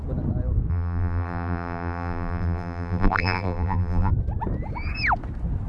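Wind rumbling on the microphone. A little over three seconds in, a loud whistling tone shoots up in pitch, slides down, climbs back up and then drops away about two seconds later.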